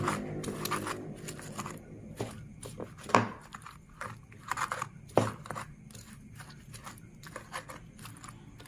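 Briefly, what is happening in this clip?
Pestle crushing whole chilies, tomatoes, garlic and shallots in a cobek mortar for sambal: irregular wet crunching and squashing with sharp knocks of the pestle against the mortar, a few of them much louder than the rest.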